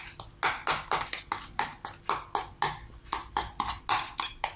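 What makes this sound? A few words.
spoon stirring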